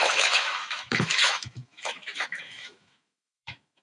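Clear plastic trading-card pack wrappers being crumpled, then a few light knocks and taps as cards and packaging are handled. The sound dies away to near quiet after about three seconds.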